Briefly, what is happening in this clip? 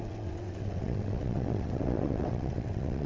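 Side-by-side utility vehicle's engine running as it drives across a field, heard from the driver's seat. After a quieter stretch of scattered knocks and rattles.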